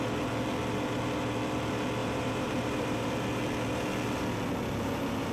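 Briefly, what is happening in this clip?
Donzi powerboats' engines running flat out at high speed.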